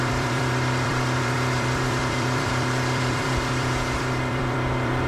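Steady engine hum, a low drone that holds one pitch throughout.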